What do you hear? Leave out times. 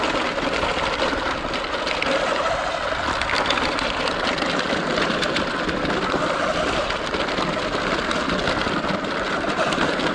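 Sur Ron X electric dirt bike being ridden: a steady rush of tyre, drivetrain and wind noise, with a faint wavering tone that rises and falls.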